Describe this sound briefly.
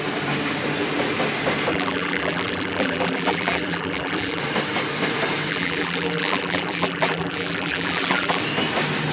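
A long train of grain hopper wagons rolling past, its wheels clattering over the rails with steady rapid clicking.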